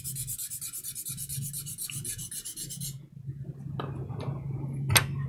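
White charcoal pencil rubbed rapidly back and forth on toned drawing paper, a faint, even scratching of many short strokes a second that stops about three seconds in. A few light clicks and one sharper click follow near the end, over a low hum.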